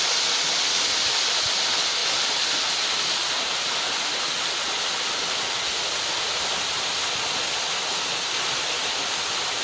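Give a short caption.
Small waterfall splashing over rocks into a shallow pool: a steady rush of falling water.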